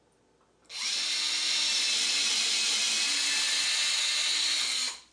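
Cordless drill with a 3/16-inch bit running at a steady speed for about four seconds, boring through a rubber brush strip and the saw's dust shroud, then stopping. A short knock follows as the drill is set down.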